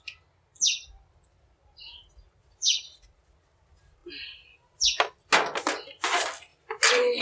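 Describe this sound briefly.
Small birds chirping in short, scattered calls.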